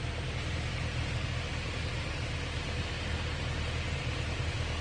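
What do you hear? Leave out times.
Cabin sound of a Piper Cherokee 180's four-cylinder Lycoming engine and propeller throttled back to idle, with steady airflow hiss, during a power-off glide.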